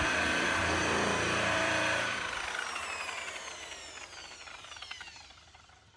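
Corded electric rotary buffer running with its pad on polished aluminum aircraft skin, then switched off about one and a half seconds in. It spins down with a falling whine and fades to nearly nothing by the end.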